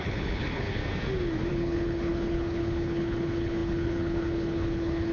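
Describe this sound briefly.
2008 Kawasaki ZX-6R inline-four engine running hard at high revs in a low gear inside a road tunnel. Its pitch holds nearly steady.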